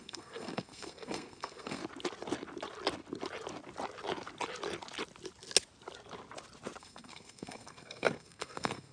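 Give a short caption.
A pony crunching and chewing carrots close to the microphone: irregular wet crunches and grinding bites.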